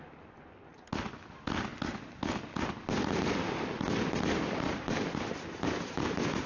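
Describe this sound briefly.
Funke Fireball firework battery firing: a dense, continuous run of shots and crackling bursts.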